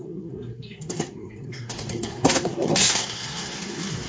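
Small toy cars rolling down a board ramp and across rough concrete, a clattering, rattling roll with a few sharp clicks, loudest from about one and a half to three seconds in.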